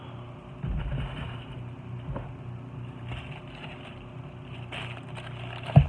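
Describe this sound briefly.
Paper and packaging being handled close to the microphone.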